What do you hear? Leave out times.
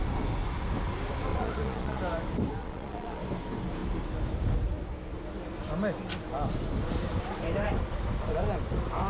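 Adra–Barabhum MEMU electric multiple-unit train running along the track, heard from its open doorway as a loud steady rumble of wheels on rail with air rushing past.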